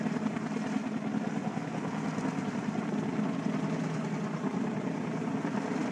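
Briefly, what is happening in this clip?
Helicopter flying low overhead, its rotor running steadily.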